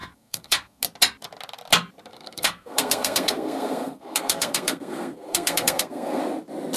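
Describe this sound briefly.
Small magnetic balls clicking sharply together as sticks and blocks of balls are snapped into place, many clicks in quick succession.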